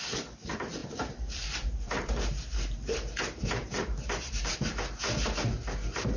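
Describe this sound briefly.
Microfibre cloth rubbing over the plastic control panel and speaker-grill surround of a Yamaha PSR-E403 keyboard in quick, irregular wiping strokes.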